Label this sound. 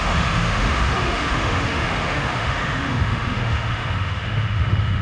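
engine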